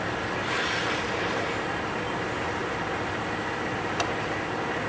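An engine running steadily, with a single sharp click about four seconds in.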